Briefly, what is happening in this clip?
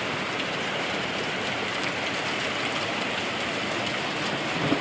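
Steady rain falling on ground and vegetation, an even hiss with faint ticks of single drops here and there.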